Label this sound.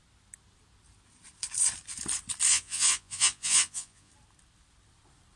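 dog paw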